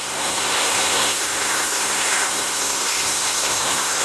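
A power-tool motor running steadily, a continuous high rushing whine.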